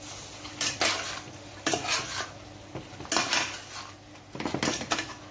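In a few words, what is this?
cooking pan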